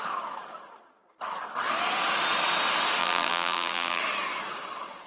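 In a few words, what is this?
food processor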